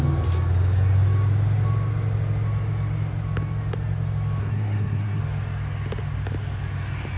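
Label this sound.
jet airliner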